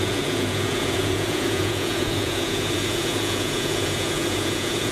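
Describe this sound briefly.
CNC machining centre running a boring cycle with coolant spray, cutting out a Subaru EJ22 block's cylinder bore for a new sleeve.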